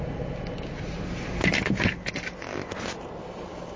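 Handling noise from a phone being moved: a short cluster of scraping, rustling clicks a little over one and a half seconds in, then a few lighter ticks. A low steady car-cabin hum runs underneath.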